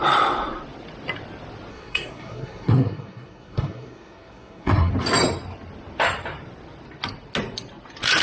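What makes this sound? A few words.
impact wrench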